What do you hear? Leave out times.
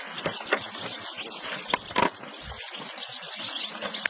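A great many European goldfinches together: a dense, unbroken chatter of high chirps and twitters, mixed with many short sharp clicks and flutters.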